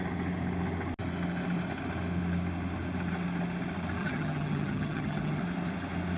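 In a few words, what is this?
combine harvester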